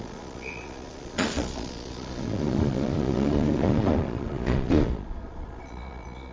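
Kintetsu 6600-series train's sliding doors closing: a sudden hiss about one and a half seconds in, a rumbling swell as they slide, and a sharp thump about five seconds in as they shut. A steady hum with faint thin whining tones from the standing car follows.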